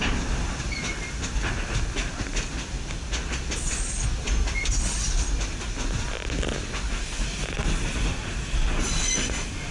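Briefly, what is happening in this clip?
Passenger train rolling along the track.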